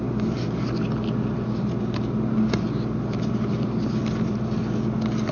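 Stack of baseball trading cards flipped through by hand: faint, scattered clicks and slides of card stock over a low steady hum.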